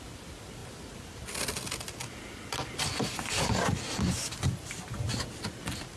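Small scissors snipping into pink cardstock, with a run of short, crisp cuts and paper rustling as the card is turned. The cutting starts about a second in.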